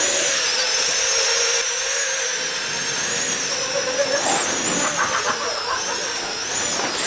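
Electric ducted fans on a modified Roomba robot vacuum running with a high-pitched whine that wavers slightly in pitch. The whine stops about six and a half seconds in, among a few sharp knocks.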